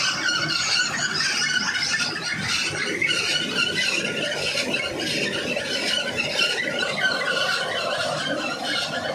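Small diesel engine running steadily and belt-driving a tube-well water pump, with a continuous high-pitched squeal over the engine noise.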